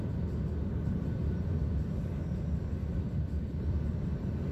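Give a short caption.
Steady low rumble of tyres and engine heard from inside a moving vehicle's cabin at road speed.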